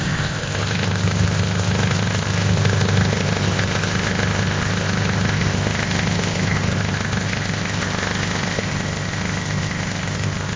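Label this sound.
tractor engine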